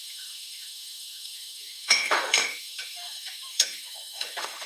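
Hot oil sizzling steadily as hush puppies deep-fry, with a metal batter scoop clinking against a glass cup of water a little after two seconds in and a few more clicks near the end.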